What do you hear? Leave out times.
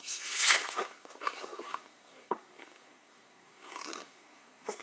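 Paper and plastic rustling and crinkling in irregular bursts of handling: a printed sheet, a plastic packet and a rolled diamond painting canvas being picked up and unrolled.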